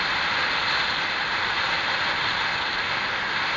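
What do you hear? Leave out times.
Honda PCX scooter on the move.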